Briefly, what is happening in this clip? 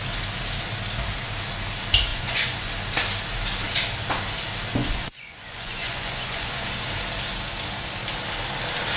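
Potatoes and cauliflower with tomato paste sizzling in a non-stick frying pan while a wooden spatula stirs them, with small scrapes and taps.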